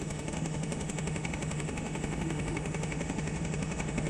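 Small boat engine running steadily with a fast, even chugging.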